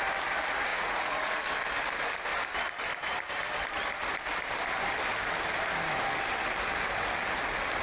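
Large audience applauding steadily, with a run of sharper, closer hand claps standing out in the middle.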